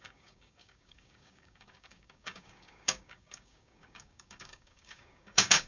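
Plastic front panel of a Panasonic AG-7350 SVHS video deck being pushed onto the chassis: scattered light clicks and taps, then a louder double knock near the end as it seats.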